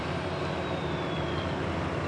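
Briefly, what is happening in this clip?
Allis-Chalmers D21 light pro stock pulling tractor's turbocharged diesel engine pulling the sled.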